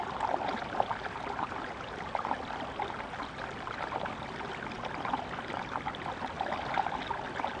Lithuania, Uzpaliai, at Seimyniksciai mound
spring stream down the Seimyniksciai mound